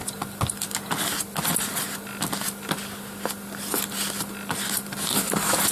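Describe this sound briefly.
Silicone hair-dye brush dragged through wet paint on paper: faint, irregular scraping strokes.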